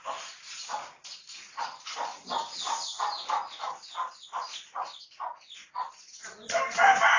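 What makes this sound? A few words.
rooster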